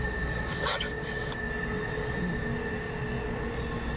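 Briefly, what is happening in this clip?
Norfolk Southern intermodal freight train rolling past, its cars' wheels giving a steady high squeal over a continuous low rumble.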